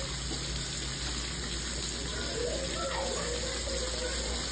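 Onion gravy simmering in a stainless steel skillet, a steady watery bubbling hiss.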